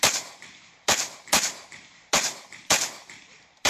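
Pistol shots fired in quick pairs at targets, six in all: one right at the start, then three pairs with about half a second between the two shots of each pair. Each shot is loud and sharp, with a short echo after it.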